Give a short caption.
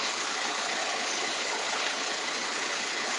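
London Overground Class 378 electric train running in towards the platform: a steady rumble of wheels on rail and traction equipment.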